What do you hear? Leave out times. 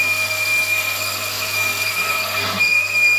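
Lathe running while a boring bar cuts into the underside of a cast iron piston.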